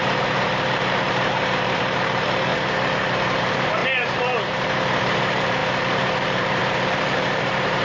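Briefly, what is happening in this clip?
Steady hum of an idling engine.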